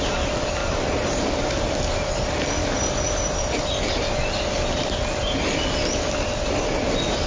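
Outdoor woodland ambience with short, high bird chirps and a faint steady hum, broken by a single sharp click about four seconds in.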